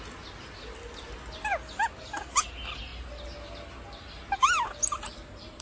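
Baby macaque giving short high calls that rise and fall in pitch: three quick ones about one and a half seconds in, then another cluster about four and a half seconds in.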